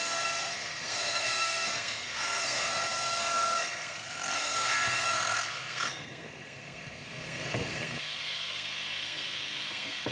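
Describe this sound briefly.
Table saw with a belt-driven electric motor ripping wooden boards in two loud stretches, the cut carrying a steady high note.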